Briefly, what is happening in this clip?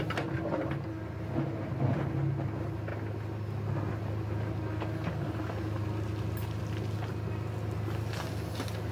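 JCB 3DX backhoe loader's diesel engine running steadily under load while the backhoe digs stony earth, with scattered knocks and scrapes of the bucket among the stones.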